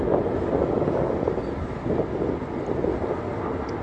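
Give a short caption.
Wind buffeting the microphone: a gusty, low rumble with no steady tone, swelling and easing.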